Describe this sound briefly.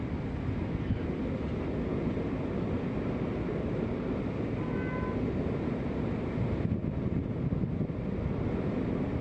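Korail Class 341000 electric multiple unit on Seoul Subway Line 4 pulling into a station.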